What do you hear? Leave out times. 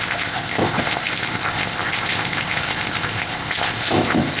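Raw potato fries shallow-frying in hot oil in a frying pan.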